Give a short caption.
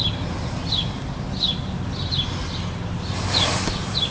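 A bird chirping over and over.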